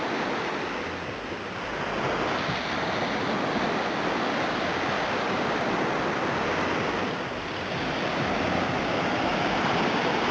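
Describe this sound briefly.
Small Black Sea waves breaking and washing up a sandy beach.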